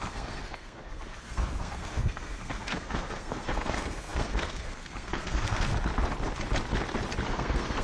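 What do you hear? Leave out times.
Mountain bike riding down a dirt and root forest trail: tyres rolling and skidding over the ground while the bike rattles and clunks with frequent irregular knocks over a low rumble.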